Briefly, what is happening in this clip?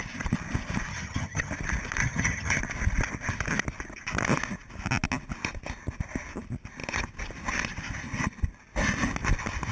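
Wind buffeting and rubbing on a wearable action camera's microphone as the camera is moved around.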